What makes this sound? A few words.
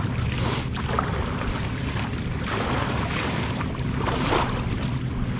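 waves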